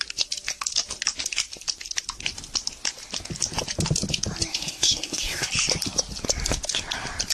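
Close-miked ASMR triggers: a quick, irregular run of small clicks and taps, growing heavier and denser, with lower knocks and rustling, from about two seconds in.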